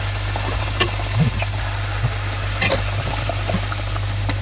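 Hot oil sizzling and crackling around handesh batter deep-frying in a pan, with a few sharper clicks, the loudest about three seconds in.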